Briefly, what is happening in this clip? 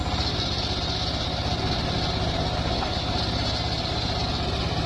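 Homemade circular sawmill ripping a trembesi (rain tree) log: the machine's drive runs steadily under the high whine of the big blade cutting through the wood.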